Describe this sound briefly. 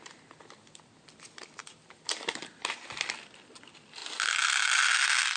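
Thin plastic zip-lock bag crinkling as it is handled and opened.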